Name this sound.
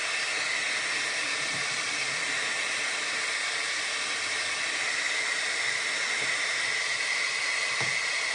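hair dryer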